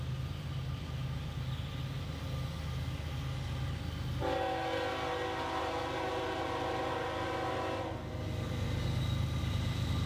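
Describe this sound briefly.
Approaching diesel freight train: a steady low locomotive rumble that slowly grows louder.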